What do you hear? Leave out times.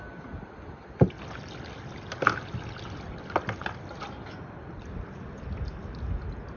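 Food-preparation sounds: water sloshing in a bowl as raw chicken pieces are handled.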